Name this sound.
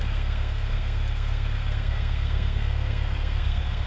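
aircraft engine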